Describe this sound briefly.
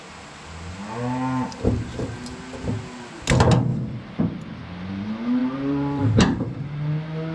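Cattle mooing: several long calls that rise and fall in pitch, some overlapping. Between them come sharp metal clicks and knocks of a wrench working a nut on the picker's finger-wheel shaft.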